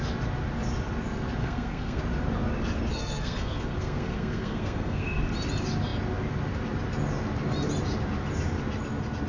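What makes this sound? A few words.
bird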